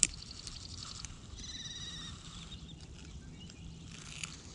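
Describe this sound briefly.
Scattered clicks and light scraping of handling while pliers are used to unhook a bass, over a steady low rumble.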